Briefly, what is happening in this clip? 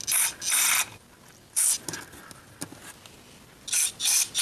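Aerosol carb cleaner hissing through a red extension straw into a small-engine carburetor's pilot jet in short bursts.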